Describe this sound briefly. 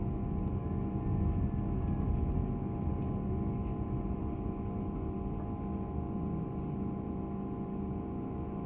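Scania K230UB single-deck bus under way, heard from inside the passenger saloon: a steady engine rumble with several steady whining tones.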